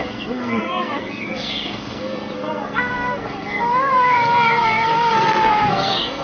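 A baby vocalising in high squeals and coos, with a wavering note early on and one long, slowly falling squeal in the middle.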